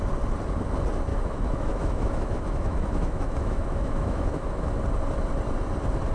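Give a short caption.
Steady wind rumble and road noise of a vehicle cruising at about 90 km/h on a smooth highway, with a faint steady engine hum under it.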